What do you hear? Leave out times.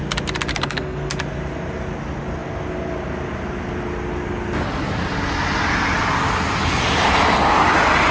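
Roadside ambience at night.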